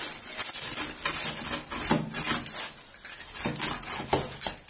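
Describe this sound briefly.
Pizza-cutter wheel rolling through a crisp, pan-fried layered katmer on a wooden board, giving irregular crackling crunches as the flaky crust breaks.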